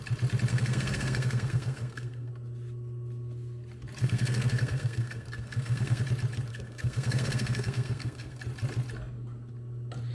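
Industrial sewing machine stitching in three quick runs, with short pauses while the work is turned; between runs its motor keeps humming steadily.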